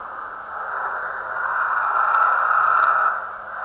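Muffled, static-like hiss from an unclear recording, swelling to its loudest in the middle and dropping off a little past three seconds in, over a faint steady hum.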